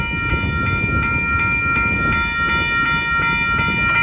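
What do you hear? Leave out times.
Loaded hopper cars of a Union Pacific gravel train rolling over a grade crossing, a heavy rumble with wheel clicks and clanks.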